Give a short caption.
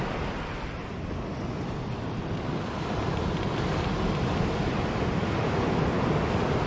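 Wind buffeting the microphone, a steady rumbling roar over the wash of surf breaking on the beach.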